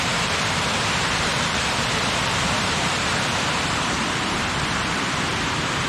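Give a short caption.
Steady, loud rush of flowing water.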